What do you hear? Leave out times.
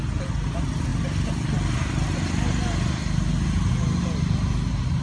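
Steady low outdoor rumble, with faint background voices and a few sharp crackles.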